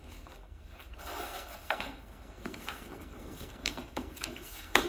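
Hands gripping and sliding on a large cardboard box, with short scraping and rubbing noises and a sharp knock near the end.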